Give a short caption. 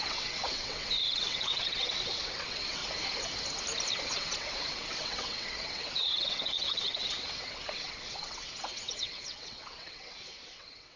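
Jungle pond ambience.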